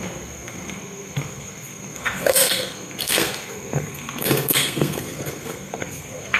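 A few sharp clicks and crackles at irregular spacing, from small glutathione supplement pieces being handled and put to the mouth.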